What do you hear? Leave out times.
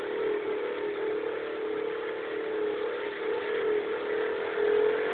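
Kymco scooter's small engine running steadily, a droning hum that wavers slightly in pitch.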